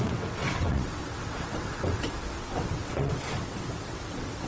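Light knocks and clunks of CV axles being handled and shifted on a wooden workbench, about five in all, the loudest about three seconds in. The sound cuts off suddenly near the end.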